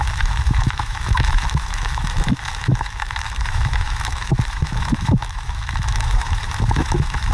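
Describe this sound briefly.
Underwater ambience picked up through a diving camera's housing: a low rumble with irregular dull thumps over a steady hiss.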